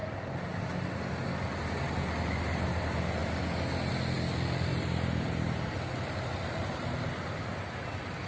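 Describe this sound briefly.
Several farm tractors' diesel engines running together in a slow-moving convoy.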